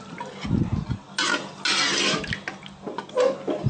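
A spatula stirring chicken pieces through watery spice broth in a wok: a few short scrapes and sloshes, the longest about two seconds in.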